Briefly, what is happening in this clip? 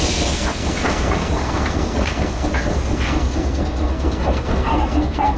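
Hankai Mo 161 nose-suspended-drive tram heard from inside the car.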